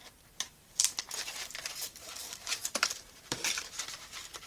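Snack bag of dried sweet corn being opened and handled: irregular crinkling and rustling of the packaging with a few sharper crackles.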